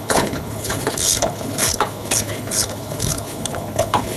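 Hand ratchet with a 14 mm socket on a long extension, clicking in short bursts about every half second as it is swung back and forth to loosen a spark plug.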